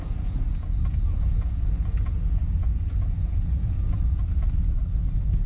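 Car driving slowly, a steady low rumble of engine and tyres heard from inside the cabin.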